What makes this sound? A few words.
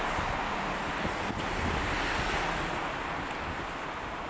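traffic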